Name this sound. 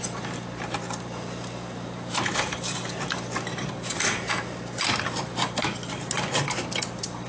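handling noise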